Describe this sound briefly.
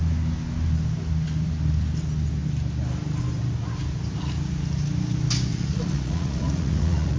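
A steady low hum runs underneath.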